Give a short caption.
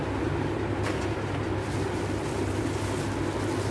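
A steady low hum runs throughout, under faint crinkling as paper and bubble wrap are handled and unwrapped.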